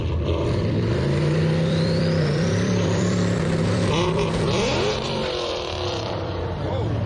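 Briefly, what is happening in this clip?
Drag-race cars idling at the starting line.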